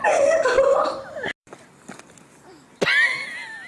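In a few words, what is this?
voice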